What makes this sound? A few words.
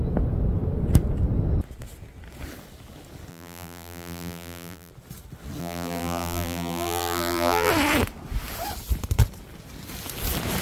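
wind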